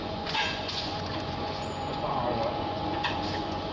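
PET can filling and sealing machine running: a steady mechanical hum and hiss, with irregular sharp clicks and knocks as cans move through the star wheels.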